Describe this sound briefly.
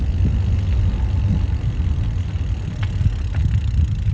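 Mountain bike ridden along a trail.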